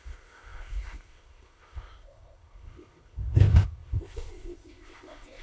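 A single heavy thump a little past the middle, over a low rumble of movement, followed by a man's brief wordless murmur.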